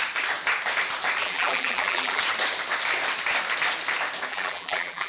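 A roomful of people clapping, loud and dense, dying away near the end.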